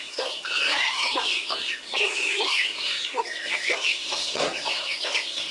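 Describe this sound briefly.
Many guinea fowl keets peeping continuously as they feed, a dense stream of short high chirps, with clucking from the mother hen.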